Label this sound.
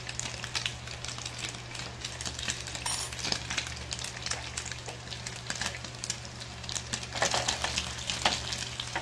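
frying sausages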